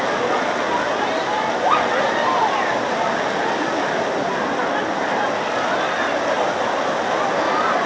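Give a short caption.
Steady rush of running water from a garden pond's water features.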